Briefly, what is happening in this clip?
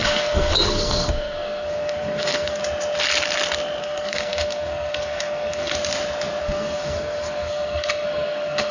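Scattered clicks and rustles from a crashed FPV drone and the plastic wrap and bags around it being handled, over a faint steady high whine.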